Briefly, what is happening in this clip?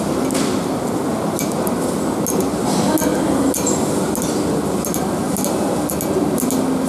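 Long pointed acrylic nails tapping on a metal handrail with a speckled coating.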